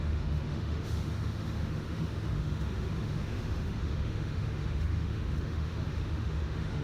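Steady rumbling noise in a paint spray booth: the booth's ventilation running, with the air hiss of a spray gun laying down base coat on a fish mount.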